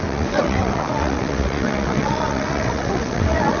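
Steady rush of river water around the rafts, with faint voices in the distance.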